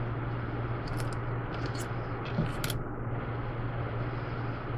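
Paper pieces and embellishments being slid and set down on a scrapbook page: a few short scratchy rustles and a small click near the middle. A steady low hum runs underneath.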